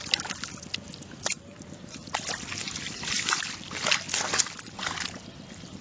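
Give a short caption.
Hands splashing and sloshing in shallow muddy water, groping for eels.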